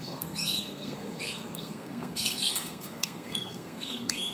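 Moluccan cockatoo biting and working a red chilli in its beak: a run of short, irregular crackling sounds, some with a brief squeaky tone.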